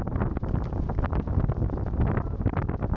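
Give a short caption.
Heavy wind buffeting the microphone of a camera carried on a galloping racehorse, with the horse's hooves thudding on turf underneath, steady throughout.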